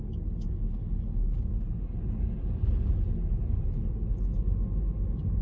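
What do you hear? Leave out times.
Car driving on paved streets: a steady low rumble of engine and tyre noise.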